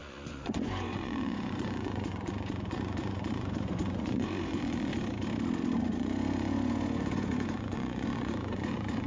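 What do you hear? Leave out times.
Dirt bike engine being ridden, its revs climbing and falling over and over with throttle and gear changes.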